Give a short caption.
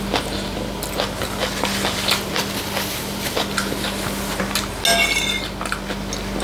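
Close-miked eating of meatball soup: a metal spoon clinks and scrapes against the soup bowl now and then in sharp, briefly ringing knocks, with chewing in between.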